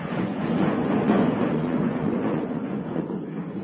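A class of students standing up at once: plastic chairs and desks scraping and shuffling on the floor, a steady noisy rumble that swells about a second in and eases toward the end.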